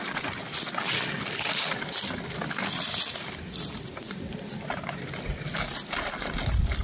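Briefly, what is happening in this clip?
Woven plastic sacks rustling and crinkling as they are filled with apples and handled.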